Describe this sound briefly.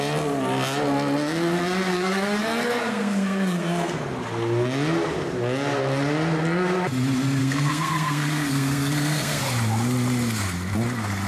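Rally car engines driven hard through corners, one car after another: the engine note climbs and falls again and again with throttle lifts and gear changes.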